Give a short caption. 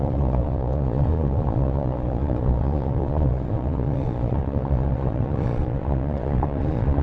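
Wind buffeting the microphone of a moving bicycle's camera.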